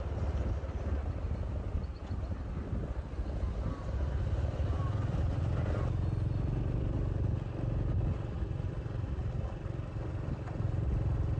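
Motorbike riding along a street: its engine running under a steady low rumble, a little louder from about three and a half seconds in, with traffic around.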